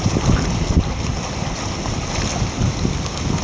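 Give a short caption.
Wind noise on the microphone, a low, uneven rush that rises and falls in gusts.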